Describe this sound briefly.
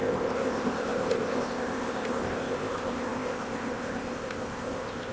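Honeybee colony buzzing.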